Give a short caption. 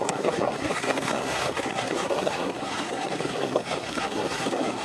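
Small Kumiai ST2620 diesel tractor engine running under way, getting louder as it comes close.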